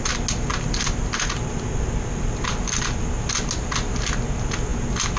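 3x3 Rubik's Cube being turned by hand in a solve: quick, irregular clicks as the layers snap round, in two flurries with a short pause between them.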